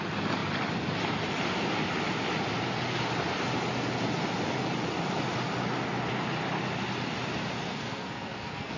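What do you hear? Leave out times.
Surf breaking and washing up a sandy beach as a steady rushing, with a low steady hum underneath.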